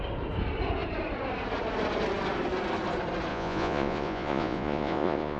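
Display aircraft passing overhead, a continuous engine noise that slowly grows louder, with a tone that sweeps and shifts in pitch as they pass.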